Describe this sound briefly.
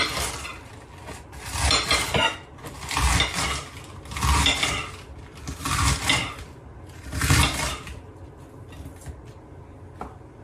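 Knife slicing down through crisp romaine lettuce on a plate, each cut a short crunch that ends with the blade meeting the plate.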